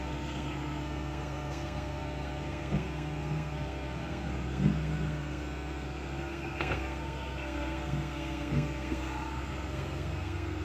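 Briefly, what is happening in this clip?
Kobelco hydraulic excavator's diesel engine running steadily while it works, with higher tones that come and go as the boom and bucket move.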